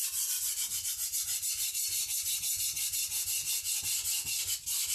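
Steel cleaver blade scraping back and forth across a sharpening stone in quick, even strokes, about three a second. This is a micro bevel being put on the edge.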